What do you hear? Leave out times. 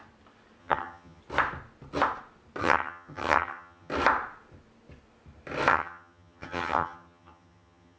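Kitchen knife chopping an onion on a wooden cutting board.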